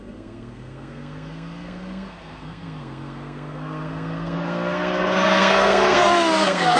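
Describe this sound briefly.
A BMW M5 E60's V10 and a Lamborghini Diablo accelerating hard side by side in a drag race.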